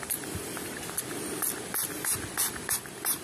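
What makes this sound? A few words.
spray bottle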